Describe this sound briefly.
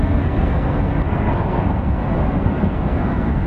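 Airbus A320-200 airliner on landing approach with gear and flaps down, its twin jet engines running at approach power. A steady, loud rumble with a high whine that slowly drops in pitch as the plane passes.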